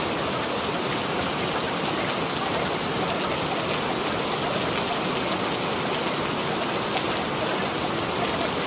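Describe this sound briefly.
Steady rain sound, an even hiss of falling rain that does not change.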